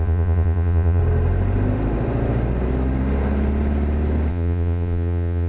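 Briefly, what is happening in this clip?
Single-engine piston aircraft engine and propeller running steadily, heard from inside the cockpit; most likely the Piper Cherokee 180's four-cylinder engine.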